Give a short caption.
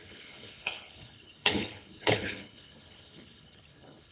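Metal spatula scraping and knocking against a steel wok and plate as fried food is scooped out, over a steady frying sizzle.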